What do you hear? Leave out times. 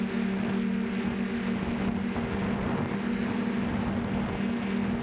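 DJI Flamewheel 450 quadcopter's brushless motors and propellers humming steadily in flight, heard from a camera mounted on the frame, over a constant rush of noise.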